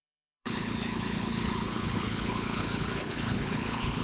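A 2002 Pierce fire engine idling steadily, a loud, even engine hum with no change in pitch. It starts abruptly after about half a second of silence.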